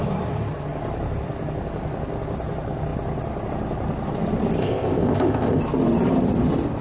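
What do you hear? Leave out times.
Straight-piped Cummins diesel of a Kenworth C500 winch truck revving up and back down several times, with pitch rising and falling.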